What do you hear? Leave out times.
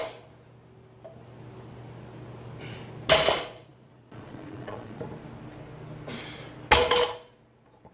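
A 315-lb loaded barbell coming down between reps.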